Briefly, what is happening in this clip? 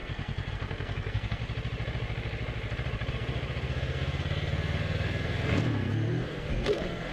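Kawasaki ER-6f's 649 cc parallel-twin engine running as the motorcycle is ridden.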